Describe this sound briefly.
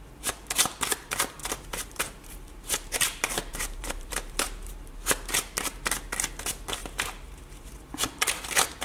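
An oracle card deck being shuffled by hand, overhand.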